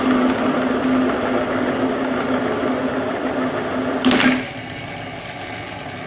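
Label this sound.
pipe cutter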